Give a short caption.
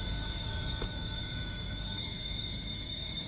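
RC rock crawler's electric motor and drivetrain whining at low speed as it creeps up a rock face: several steady high tones over a low rumble.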